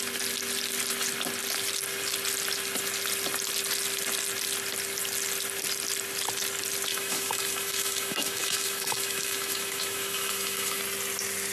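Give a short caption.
Food sizzling and crackling in a hot frying pan as it is stirred, with occasional sharp taps of the utensil against the pan.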